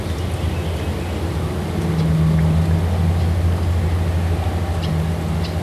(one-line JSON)
{"title": "Rocky Cove, near Wagyl Cave, North Fremantle - Riverside outside Wagyl Cave, Rocky Cove, North Fremantle.", "date": "2017-10-23 13:30:00", "description": "I was sitting on the river bank, near a culturally significant cave in North Fremantle. The cove is called Rocky Cove, and the cave is Wagyl Cave (Rainbow serpent). A cormorant surfaced next to me, then took off and flew away, and three Australian Ravens flew up and perched above me, talking to themselves.", "latitude": "-32.03", "longitude": "115.76", "altitude": "5", "timezone": "Australia/Perth"}